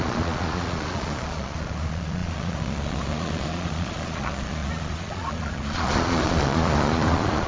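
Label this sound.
ocean waves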